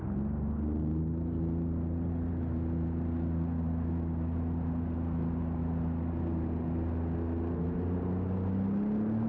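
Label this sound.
jet ski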